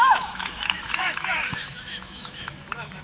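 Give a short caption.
Players shouting to each other during a small-sided football match, with a few sharp knocks of the ball being kicked.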